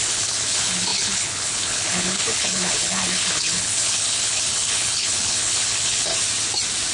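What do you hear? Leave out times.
Water mimosa sizzling as it is stir-fried in a metal wok: a steady frying hiss, with the metal spatula scraping and clanking against the pan now and then.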